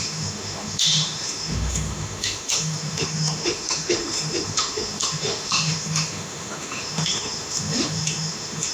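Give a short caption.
Close-up eating sounds: chewing and lip-smacking as a mouthful of rice and fish is eaten, heard as irregular sharp clicks, over a faint steady hum.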